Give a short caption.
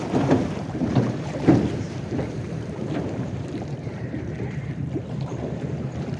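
Small waves of lake water lapping and splashing in uneven surges.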